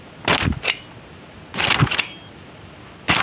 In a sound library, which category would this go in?
Sound effects > Objects / House appliances